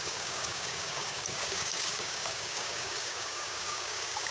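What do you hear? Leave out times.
Steady rush of a shallow river's current, with a few faint clicks scattered through it.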